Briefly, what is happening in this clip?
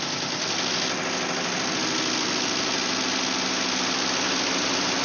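Tajima multi-needle embroidery machine running at full speed, its needle head stitching steadily.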